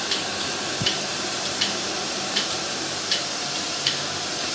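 Reverse-osmosis water purification plant running: a steady hiss of water with a low pump hum. A sharp tick repeats regularly, about every three-quarters of a second.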